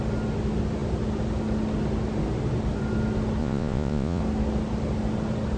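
Steady low machine hum: one constant droning note over a low rumble, with no clear birdsong.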